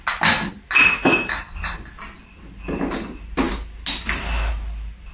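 Glass beer bottles clinking against each other as they are handled during bottling: a series of sharp knocks, each with a brief ringing tone.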